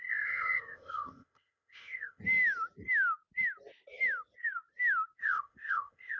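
A person whistling through the lips in imitation of a bird's tweet: one long arching note, then a run of about ten short whistles, each dropping in pitch, about two a second.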